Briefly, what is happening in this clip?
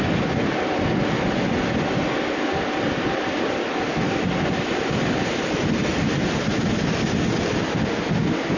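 Wind gusting over the microphone of a camera carried on a mountain bike riding at race speed, with the bike's rolling noise underneath.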